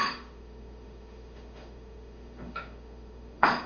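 A few short clinks and scrapes of kitchen dishes, a bowl and a plate, as gloved hands scoop marinade and rub it onto a raw whole chicken; the loudest comes near the end. A faint steady hum runs underneath.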